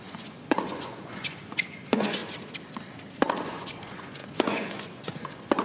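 Tennis ball struck back and forth in a baseline rally: sharp racket hits about every second and a quarter, six in all, with fainter ball bounces between them over a faint crowd hush.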